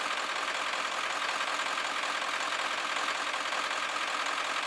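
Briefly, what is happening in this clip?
Steady drone of a vehicle engine idling, even and unbroken, with a few faint clicks.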